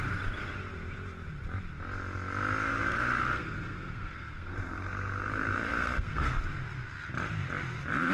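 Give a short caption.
KTM 250 SX-F four-stroke single-cylinder motocross engine being revved up and cut back again and again through a fast lap, heard from a helmet-mounted camera.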